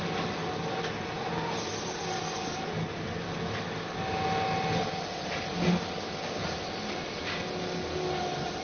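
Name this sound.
machinery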